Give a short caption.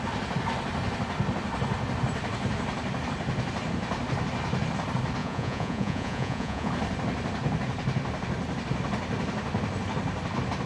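Passenger train coach running at high speed, heard from its open doorway: a steady loud rush of wheels on the rails and wind.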